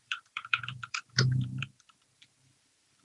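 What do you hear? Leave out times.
A drawn-out spoken syllable.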